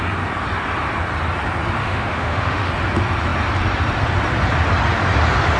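Jet engine noise from a British Airways Airbus A319-131 airliner on short final to land, its IAE V2500 turbofans giving a low hum under a broad rushing noise that grows steadily louder as the plane comes closer.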